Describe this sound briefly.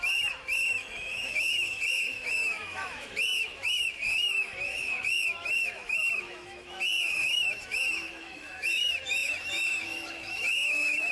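Protest crowd blowing many whistles in short, shrill blasts that repeat over and over, over the din of marchers' voices.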